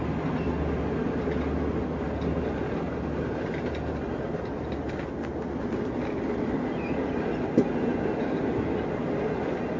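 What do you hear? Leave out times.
Passenger coaches rolling slowly past, a steady rumble of wheels on rails.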